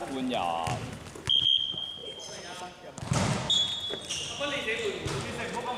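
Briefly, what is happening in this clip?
Basketball dribbled on a hardwood gym floor among the shouts of players and spectators, echoing in a large indoor hall.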